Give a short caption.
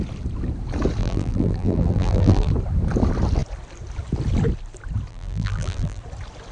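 Wind buffeting the microphone of a camera on a sea kayak's deck, with water splashing and sloshing along the hull as the kayak moves.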